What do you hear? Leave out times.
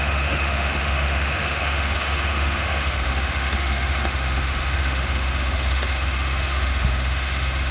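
Mahindra Arjun Novo tractor's diesel engine running steadily under load as it pulls a tillage implement through the soil.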